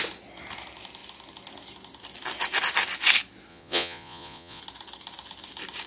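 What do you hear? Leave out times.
Serrated knife sawing through the crisp crust of baked choux-dough puffs, in short bursts of quick scratchy strokes, with a few sharp clicks in between.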